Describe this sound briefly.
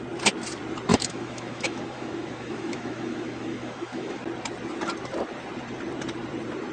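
Bench work while a chip is soldered onto a circuit board: a steady low hum with frequent sharp clicks and taps from tools and hands handling the board.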